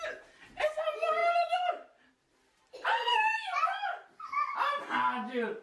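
Wordless, high-pitched playful voice sounds, drawn-out calls that glide up and down, with a short pause in the middle. A lower voice follows near the end.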